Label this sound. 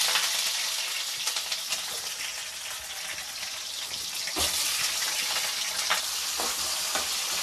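frying oil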